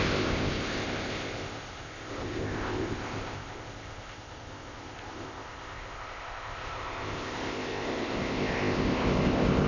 Beibin Park, Hualien City - Sound of the waves
Sound of the waves
Binaural recordings
Zoom H4n+ Soundman OKM II + Rode NT4
Hualien County, Hualian City, 花蓮北濱外環道